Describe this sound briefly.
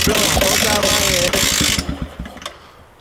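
Small dirt bike's engine running on a rig of cable drums, with irregular rattling and knocking from the rollers and frame.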